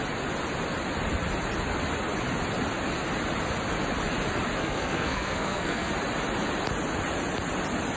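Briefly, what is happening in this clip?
Heavy rain and a muddy flash flood rushing down a street.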